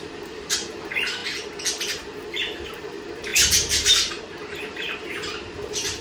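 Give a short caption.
A flock of budgerigars chirping and chattering in short, scattered calls.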